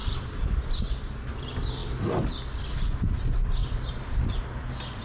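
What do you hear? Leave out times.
Small birds chirping in many short, quick calls throughout, over a steady low rumble. A few dull knocks sound.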